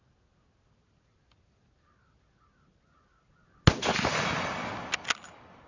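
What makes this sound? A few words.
rifle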